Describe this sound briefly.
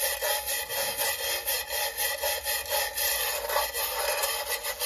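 Metal file scraping in quick strokes across a rusted metal lantern part, taking off wet rust and sludge.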